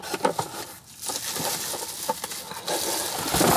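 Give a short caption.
Packing material and paper being pulled apart by hand, rustling and crinkling.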